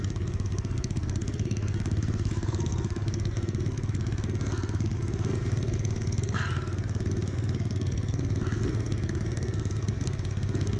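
Kawasaki KLX pit bikes running steadily around a dirt track: their small four-stroke single-cylinder engines hold an even drone with little change in pitch.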